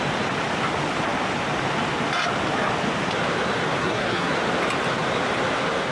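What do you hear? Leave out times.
Steady, loud rush of a flowing river.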